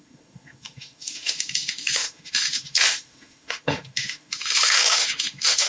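Trading card pack wrappers crinkling and cards rustling as they are handled, in a string of short bursts. There is one sharp tap a little after three and a half seconds in.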